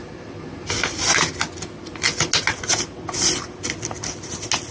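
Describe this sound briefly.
Pink plastic zip-lock bag crinkling and crackling in irregular bursts as it is handled and opened.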